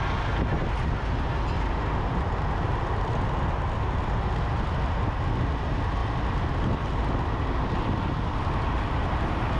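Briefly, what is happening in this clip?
Steady wind and road rumble from riding a motorcycle along a highway, with passing traffic.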